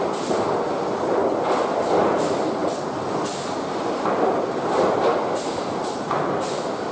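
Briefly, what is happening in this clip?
Automated lumber stacking machinery running: a steady mechanical rumble of conveyors and drives.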